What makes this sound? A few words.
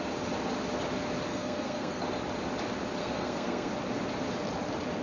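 background noise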